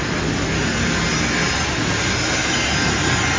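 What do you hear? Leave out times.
Electric rotary polisher with a foam buffing pad running steadily against a scooter's plastic body panels, giving a continuous motor whine.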